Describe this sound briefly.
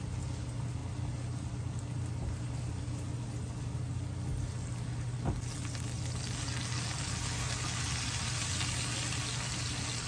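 Pork belly slices sizzling in a nonstick frying pan, over a steady low hum.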